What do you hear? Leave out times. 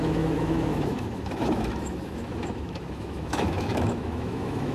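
Automated side-loader garbage truck working carts at the curb.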